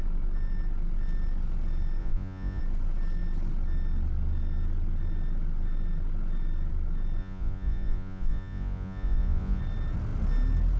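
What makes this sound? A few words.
reversing alarm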